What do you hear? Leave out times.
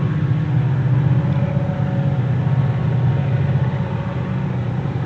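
Several diesel locomotives hauling a freight train, their engines working hard in a steady low rumble with a faint whine above it.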